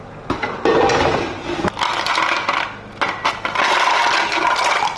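Eggs clinking and rattling against an air fryer basket, with scraping as the basket is handled. One sharp click comes just under half a second in, and a longer run of clattering comes in the second half.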